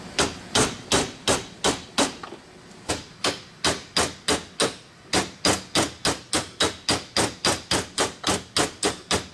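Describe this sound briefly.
Hammer tapping a Browning taper-fit blower pulley off an electric motor shaft.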